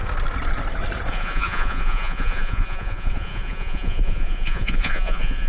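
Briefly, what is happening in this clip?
Choppy seawater splashing and slapping against a small aluminium boat, under a steady low rumble of wind on the microphone. A few sharp knocks and clatters on the metal hull come as a speared cod and the diver's gear come over the side.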